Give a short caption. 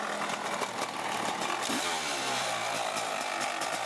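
Honda CR500 two-stroke single-cylinder dirt bike engine running hard, spinning a paddle tire on its rear wheel.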